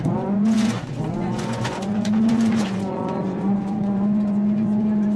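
Rally car engine heard from inside the cabin, revving hard twice with a brief drop in between, then holding steady at high revs. Bursts of gravel noise from the tyres come with the revving.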